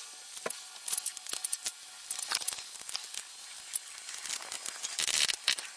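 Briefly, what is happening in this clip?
Irregular clicks, knocks and rustles of hand tools being picked up and moved about on a concrete step, with no power tool running.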